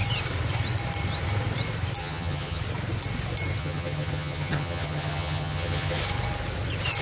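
Leafy greens being picked by hand in grass: rustling with a sharp snap about four and a half seconds in. Short high chirps recur every second or so and are the loudest sounds.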